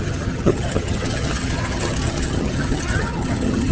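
Street ambience in a pedestrian lane: faint voices of passers-by over a steady low rumble, with a single short knock under a second in.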